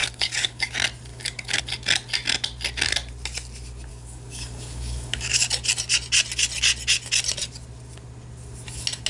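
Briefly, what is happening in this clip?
A small hand grater rasping a dry block of clay in quick, continuous strokes, with a few brief pauses; a steady low hum runs underneath.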